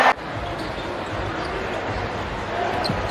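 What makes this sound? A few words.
basketball game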